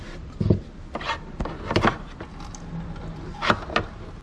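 A handful of separate knocks and clatters, about five in four seconds, over a low steady background.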